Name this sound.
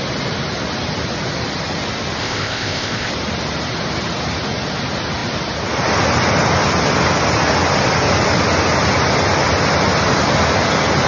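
waterfall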